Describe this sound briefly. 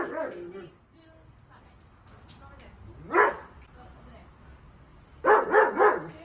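Dobermans barking in bursts while they play-fight.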